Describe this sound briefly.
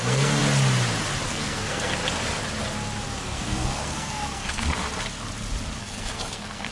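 Off-road vehicle engines running, with a steady hiss of noise, as the vehicles crawl along a muddy track.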